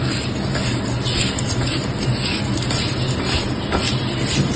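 A hand squishing and rubbing peeled lotkan (Burmese grape) fruit segments with seasoning in a bowl: faint, irregular soft scuffs over a steady low hum.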